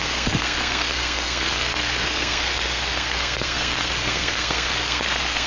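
Steady hiss of an old 16mm film soundtrack with a low hum under it and a few faint scattered clicks.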